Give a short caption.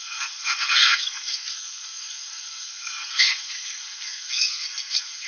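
Blue-and-yellow macaws giving short, harsh squawks over a steady hiss.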